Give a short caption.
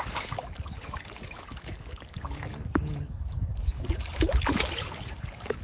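Lake water lapping and trickling in small irregular splashes, with wind rumble on the microphone.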